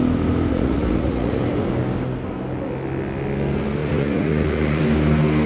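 Motorcycle engines idling, a steady hum that grows stronger about four seconds in.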